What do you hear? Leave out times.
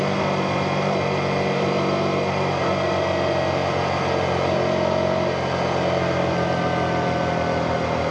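A motorcycle engine running steadily while riding.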